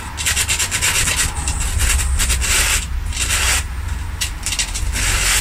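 Metal legs of a DIP ROM chip rubbed back and forth on sandpaper in a run of short strokes, scouring dirt off the pins so they make good contact in their socket.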